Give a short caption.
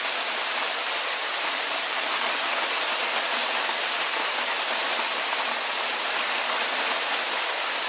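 Steady rain falling: an even hiss, with faint ticks of individual drops.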